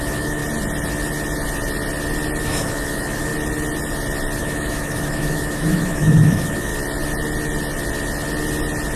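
Steady electrical hum with several fixed tones, from the sound system's audio feed. A brief faint low sound comes about six seconds in.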